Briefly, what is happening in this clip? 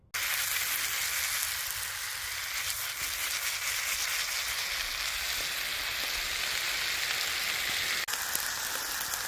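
Chicken and noodles sizzling in a frying pan on a Trangia camping stove.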